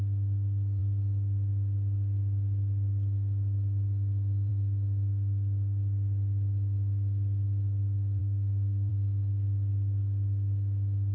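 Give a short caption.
Steady low electrical hum with fainter higher overtones, unchanging throughout.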